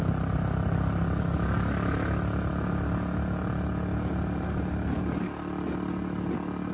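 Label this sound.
motorcycle engine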